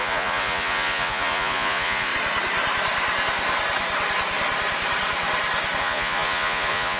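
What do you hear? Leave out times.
Steady hissing rush with a rough rumble underneath, unchanging throughout, from a steam locomotive standing with steam up close by.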